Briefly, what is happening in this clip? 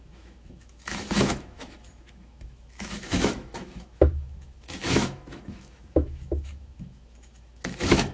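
Kitchen knife slicing through the white stalk of a Japanese long green onion (negi) on a cutting board.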